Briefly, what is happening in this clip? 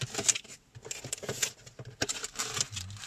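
Cardboard box flaps being pulled open and handled.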